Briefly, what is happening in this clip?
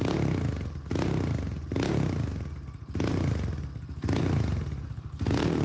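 Custom motorcycle engine running through an aftermarket carbon-look muffler: it idles steadily.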